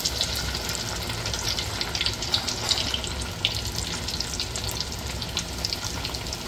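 Breadcrumb-coated yellowtail snapper fillets frying in oil at a little over 400 degrees, hot enough to smoke. The oil sizzles steadily with many small crackling pops.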